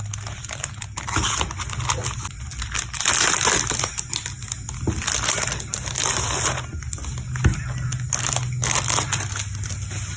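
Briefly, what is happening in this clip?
Clear plastic wrapping crinkling and rustling in irregular bursts as hands pull it off a photocard binder.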